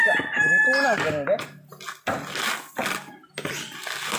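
A rooster crowing, one long held call that ends about a second in, followed by four dull thumps about 0.7 s apart as coconuts are handled.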